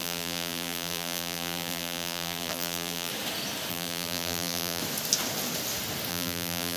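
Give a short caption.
Steady rain falling, with a few sharper drop hits close by.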